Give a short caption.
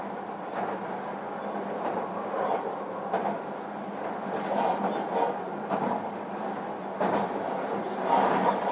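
Running sound inside a JR Kyushu 305 series electric train's motor car.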